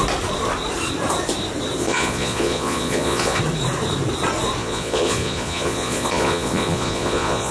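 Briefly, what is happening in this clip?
Spoons and a serving ladle clinking against stainless steel bowls, plates and a pot as a meal is served and eaten, in scattered irregular clinks.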